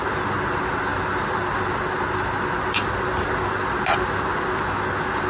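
A teaspoon scraping thick batter off a measuring spoon into small puto molds, with two light clicks of spoon against spoon about a second apart, over a faint steady hum.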